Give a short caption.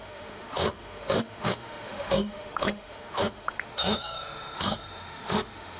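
Diesel truck engine idling through its tailpipe with a growling, snoring exhaust note.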